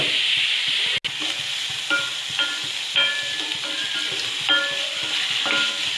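Chopped onions and green chillies sizzling in hot oil in a metal kadai as they are stirred with a spatula. The spatula knocks against the pan about five times, each knock leaving a short metallic ring.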